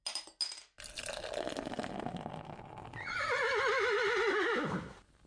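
A horse whinnying: after a few short bursts, a breathy sound swells about half a second in and builds into a loud, quavering neigh that cuts off near the end.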